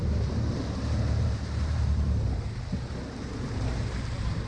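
Steady low rumble of a sportfishing boat: engine drone and wind buffeting the microphone, with water washing along the hull.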